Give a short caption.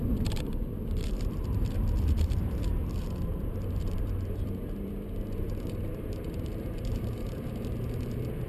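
BMW 125d's two-litre four-cylinder turbodiesel heard from inside the cabin at speed. Its note climbs under acceleration and drops back as the car slows for bends, over a steady tyre and road rumble.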